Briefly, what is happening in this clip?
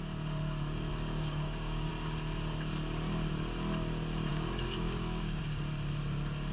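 ATV engine running while driving over rough ground, its pitch rising and falling with the throttle.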